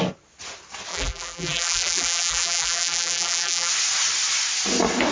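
Paper tissue rubbed and wiped across a plastic cutting mat. The rubbing is steady and scratchy from about one and a half seconds in until just before the end.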